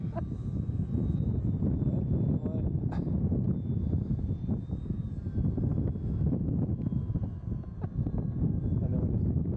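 Wind buffeting the microphone in a steady low rumble, with the faint high whine of a distant Multiplex FunCub's electric motor and propeller holding a steady note overhead.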